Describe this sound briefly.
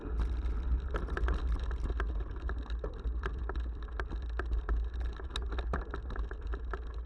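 Mountain bike ridden fast over a rough dirt trail, picked up by a handlebar-mounted action camera: a heavy, steady rumble of wind and vibration on the microphone, with many sharp rattles and knocks from the bike over the bumps.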